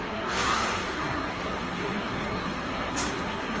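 A person's short breathy exhale about half a second in, over steady low room hiss, with a brief faint hiss later and a spoken word just at the end.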